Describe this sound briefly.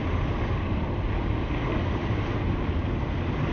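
Steady low rumble of a boat engine.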